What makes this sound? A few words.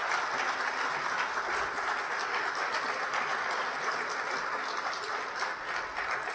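applause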